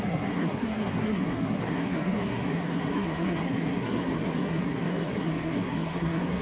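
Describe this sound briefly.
Zanussi Super Jetsystem front-loading washing machine in its intermediate spin: the motor and drum come up to speed suddenly and run with a steady hum and whine.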